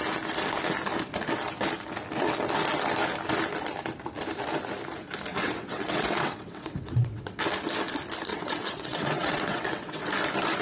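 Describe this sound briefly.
Plastic courier mailer bag crinkling in long bursts as it is torn open and handled, with short pauses and a few sharp snaps.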